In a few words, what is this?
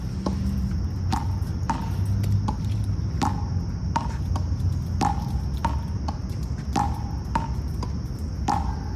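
animal call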